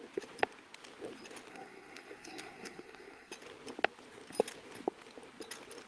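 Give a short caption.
Footsteps on a concrete sidewalk with small clinks and knocks of gear on a walking police officer, picked up close by a chest-worn body camera.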